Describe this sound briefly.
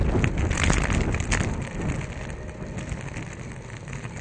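Wind buffeting the microphone of a handlebar-mounted camera on a moving road bike, with rumble from the tyres on the asphalt and occasional sharp rattles.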